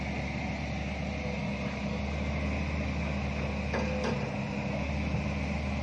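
Excavator diesel engine running steadily as its bucket scoops soil out of a steel dump truck bed, with two sharp metal knocks about three and a half seconds in.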